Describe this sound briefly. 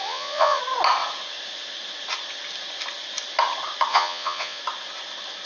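Kittens squabbling over a food bowl.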